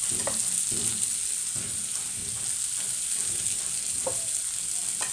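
Freshly added chopped onions sizzling in hot oil in a frying pan: a steady hiss with an occasional faint pop.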